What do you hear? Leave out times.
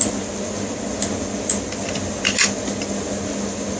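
Scattered, separate key presses on a computer keyboard, some of them in quick pairs, over a faint steady background hum.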